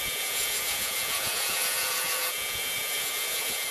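Belt grinder running, its abrasive belt grinding the steel of a Damascus kitchen knife blade with a steady hiss over a constant whine. The hiss gets brighter about halfway through.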